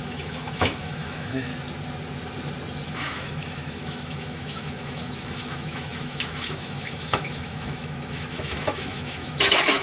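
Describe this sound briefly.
Kitchen tap running into a stainless steel sink while a kitchen knife and a plastic tray are rinsed, with a few knocks and clatters of things against the sink.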